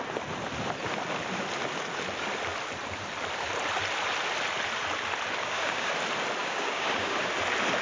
Baie de Pehdé, île de Maré, Nouvelle-Calédonie - Paysage sonore de Maré
Mercredi 11 mars 2020, île de Maré, Nouvelle-Calédonie. Profitons du confinement pour fermer les yeux et ouvrir les oreilles. On commence par le ressac des vagues sur les récifs coralliens de la baie de Péhdé. Puis l'on remonte vers la plage de Nalé par le chemin de brousse. Rapidement faire halte et écouter le crépitement, non pas d'un feu, mais celui des feuilles d'arbres arrosées par la récente pluie. Parmi les chants d'oiseaux se détache celui (a)typique du Polochion moine. Enfin surgissement des cigales avant de repartir vers la côte et la proximité de la route, entre Tadine et Wabao.